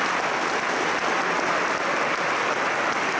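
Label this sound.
applause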